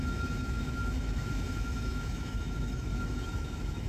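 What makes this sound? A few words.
freight train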